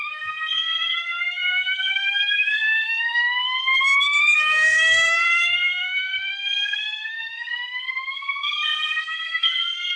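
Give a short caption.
A Faraday chevron manual pull station is pulled with a click.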